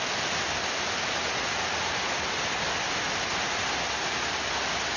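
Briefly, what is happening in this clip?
Loud, steady rush of water pouring over a stone dam's spillway and crashing into the pool below.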